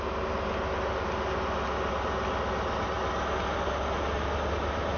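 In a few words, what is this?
diesel train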